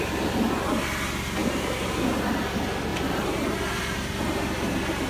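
Hot-water extraction tile spinner tool working over porcelain floor tile: a steady, loud rushing hiss of hot spray and vacuum suction over a low, constant machine hum.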